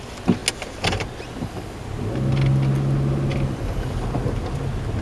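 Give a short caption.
Honda car driving over a rutted, snow-covered track, heard from inside the cabin.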